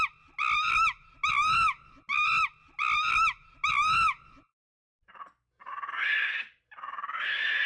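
A monkey calling: six short, high squealing calls in quick succession, each rising and then falling in pitch, followed by two longer, harsher, raspy calls.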